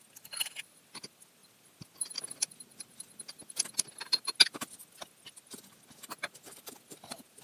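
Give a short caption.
Irregular clicks and metallic clinks of ceiling fan parts and hardware being handled during installation, some with a brief high ring.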